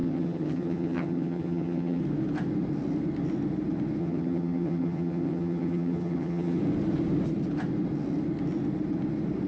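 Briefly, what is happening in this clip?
Steady cabin drone of a jet airliner on its approach to land, heard from the rearmost cabin seats: engine and airflow noise, deep and even. A few faint clicks break through.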